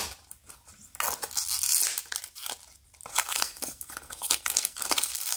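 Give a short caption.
Packaging crinkling and tearing as a small cardboard blind box is handled and worked open in the hands: irregular rustles and scratches with a few short pauses.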